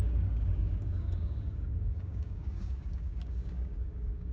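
Daihatsu Charade's engine and road noise heard from inside the moving car: a steady low-pitched drone that eases off slightly. The engine is running on petrol vapour from a homemade bubbler rather than liquid fuel.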